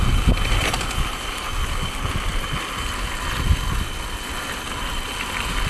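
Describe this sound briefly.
Motorcycle riding over a rough dirt track, with wind buffeting the microphone over the engine.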